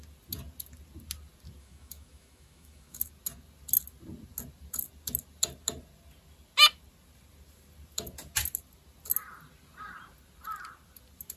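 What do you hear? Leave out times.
Female zebra finch pecking and husking seeds in a plastic cup feeder: a long run of small, irregular clicks.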